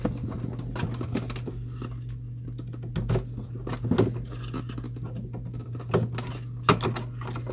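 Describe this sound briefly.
Phillips screwdriver backing out the small screws that hold an inkjet printhead in its plastic carriage: irregular light clicks and scratches of the bit and screws, over a steady low hum.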